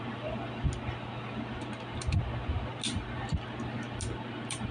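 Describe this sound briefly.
Parts of a Beyblade Burst spinning top being fitted and clicked together by hand: a scattered series of sharp clicks and light taps.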